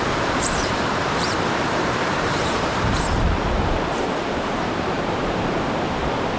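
Steady rush of a shallow creek flowing over rocks and a riffle, with a brief gust of wind buffeting the microphone about three seconds in.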